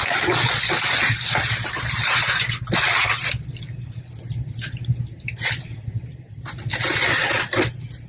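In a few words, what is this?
bubble wrap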